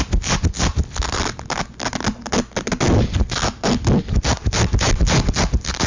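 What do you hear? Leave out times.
Hook-and-loop (Velcro) straps being ripped apart over and over right against a microphone, giving loud tearing crackles.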